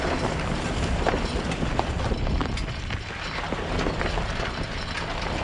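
Ford Raptor pickup driving off-road: a steady low engine rumble, with scattered knocks and crunches from the tyres on rough ground.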